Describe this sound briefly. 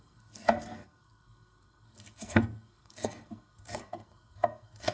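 Chef's knife slicing and chopping a pale pepper on a wooden cutting board: the blade knocks on the board in irregular runs of strokes with short pauses.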